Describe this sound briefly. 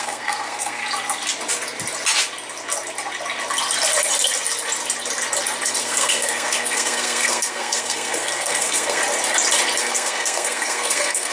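A few loud clinks of glass marbles in an acrylic grow pocket.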